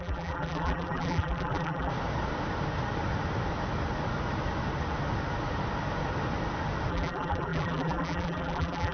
TV tower exhaust-air plant - the city, the country & me: exhaust-air plant
the city, the country & me: august 24, 2011
Berlin, Deutschland, 24 August 2011